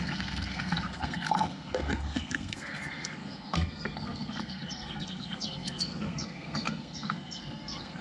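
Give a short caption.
Birds singing while a small brass spirit stove and a metal pot are handled on a wooden bench: a few sharp metal clinks and knocks.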